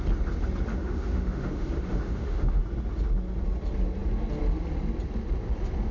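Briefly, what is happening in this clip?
Live steam 1/8 scale model of a DB Class 23 steam locomotive running along 7¼ inch gauge track: a steady rolling rumble with rapid, fine ticking that fades and returns.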